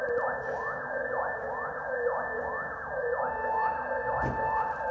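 Violin playing siren-like glissandi, many overlapping slides sweeping up and down and repeating about once a second. About three and a half seconds in, a steady held note joins above the sweeps.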